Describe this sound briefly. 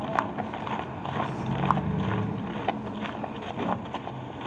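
Footsteps of a person walking outdoors.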